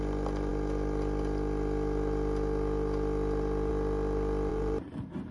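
Automatic espresso machine's pump running with a steady hum as coffee pours from its spouts into a mug, cutting off suddenly about four and a half seconds in.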